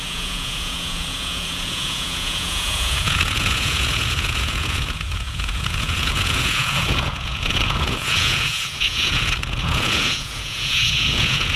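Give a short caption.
Wind rushing and buffeting over a helmet camera's microphone in skydiving freefall.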